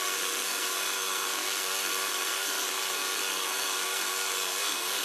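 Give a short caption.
Small hydraulic log splitter running steadily, its motor and pump giving a constant hum.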